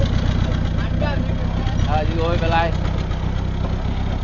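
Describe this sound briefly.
Engine of a lifted 4x4 off-road truck running at low speed as it crawls up a deep rutted dirt trail.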